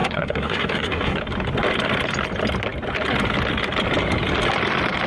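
Anchor windlass paying out anchor chain, a motor running with a fast, uneven rattle of chain links over it.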